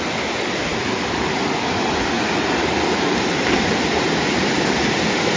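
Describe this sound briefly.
Creek water rushing over rocks, a steady rush that grows gradually louder.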